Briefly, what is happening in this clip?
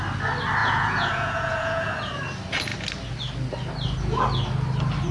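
Chickens.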